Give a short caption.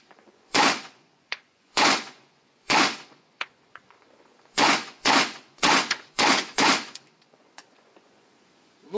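Fort-12G gas pistol firing ten 9 mm P.A.K. Ozkursan blank rounds, each a sharp report.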